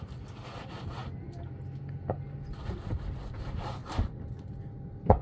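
Hand plastering float rasping and scraping as it smooths plaster across a rough wall in repeated strokes, with a few sharp knocks, the loudest near the end.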